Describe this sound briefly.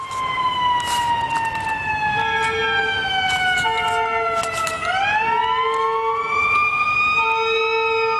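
Emergency-vehicle siren wailing loudly.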